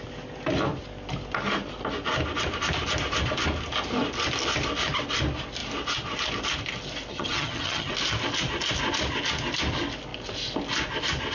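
Kitchen knife slicing spring onion on a wooden chopping board: a rapid run of short cutting strokes, each knocking on the board, with brief pauses.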